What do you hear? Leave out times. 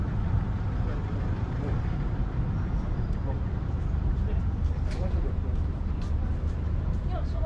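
City street traffic rumbling steadily.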